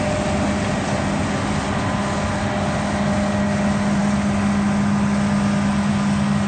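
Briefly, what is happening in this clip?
Claas Lexion 770 combine harvester running as it harvests, with a steady engine hum over a constant mechanical rush.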